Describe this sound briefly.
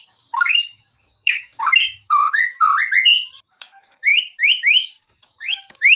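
Male white-rumped shama (murai batu) singing: a string of short, varied, loud phrases of whistles and fast rattling note runs, with brief pauses between them.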